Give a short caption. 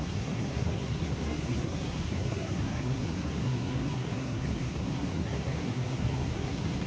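Steady low rumble of a coach bus driving along, engine and road noise heard from inside the cabin.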